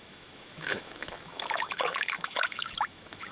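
Water splashing and dripping in a quick, irregular run of small splashes lasting about two seconds, as a small fish is freed from the jig and let go back into the water.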